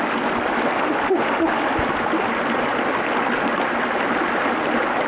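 Steady rush of a shallow creek running over rocks, with two brief low sounds about a second in.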